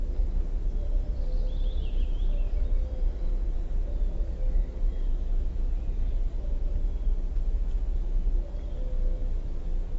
Blednik, Sasino, Polska - forest ambience
forest ambience. a heavy truck rumble nearby (mainly between 0:30 - 1:30). water drops swept from trees onto ground. cuckoo singing. (roland r-07)